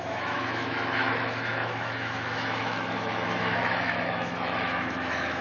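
A steady, low engine-like drone with a hiss over it.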